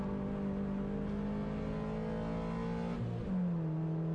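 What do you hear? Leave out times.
Mini race car's engine running hard under race acceleration.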